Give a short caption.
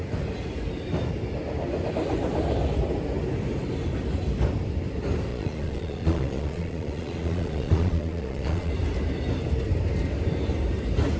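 Freight train of autorack cars rolling past close by: a steady rumble of steel wheels on rail, with clicks as the wheels cross rail joints.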